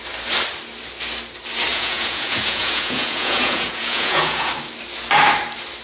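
Thin disposable plastic gloves and a plastic bag crinkling and rustling as gloved hands pull apart pork trotters, with one sharp knock or click about five seconds in.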